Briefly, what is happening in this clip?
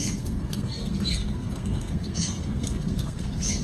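Autumn rain dripping and pattering on onggi earthenware storage jars.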